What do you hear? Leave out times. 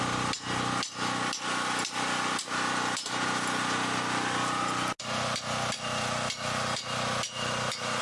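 Hammer striking a metal stake, driving it into the ground.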